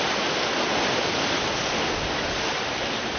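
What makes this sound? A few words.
waves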